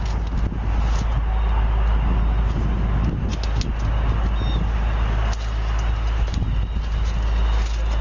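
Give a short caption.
Outdoor ambience with a steady low rumble of wind on the microphone, faint voices in the background, and scattered clicks.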